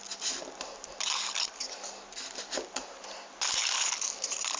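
Folded paper triangle units of a 3D origami model rustling and scraping as they are handled and pushed into place, in short irregular bursts, with a sharp click a little under four seconds in.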